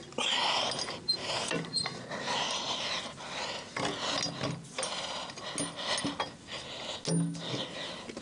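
Irregular metal clinks, knocks and rubbing as parts of a portable band sawmill are handled and set to hold a log. The loudest is a sharp clank near the end that rings briefly.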